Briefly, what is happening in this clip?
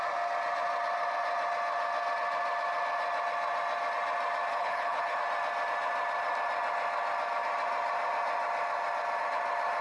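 Model Irish 141 class diesel's DCC sound decoder (Wheeltappers sound file on a LokSound 5) playing a steady diesel engine run through a small double speaker, thin with little bass.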